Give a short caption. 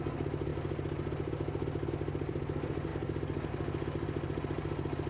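Engine-driven homemade circular sawmill running steadily as its blade rips a slab of very hard timber.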